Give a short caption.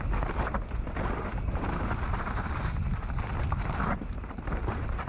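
Mountain bike riding fast down a rocky, rooty singletrack: tyres rolling over dirt and stones, with frequent sharp knocks and rattles from the bike as it strikes rocks and roots, and steady wind rushing over the camera microphone.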